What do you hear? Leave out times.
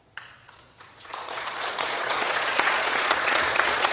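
Applause: one lone clap.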